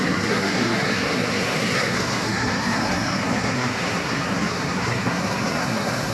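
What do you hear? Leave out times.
KS Agrotech KSA 8500 4WD combine harvester running steadily under load as it cuts and threshes a standing crop, its diesel engine and threshing machinery giving a continuous low hum under a broad mechanical noise.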